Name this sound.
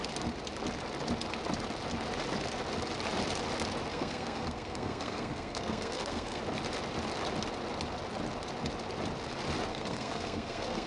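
rain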